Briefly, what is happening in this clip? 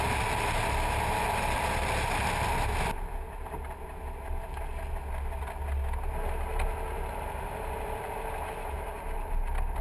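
Vintage car driving, heard from a camera on its front fender: wind rushing over the microphone with the engine running underneath.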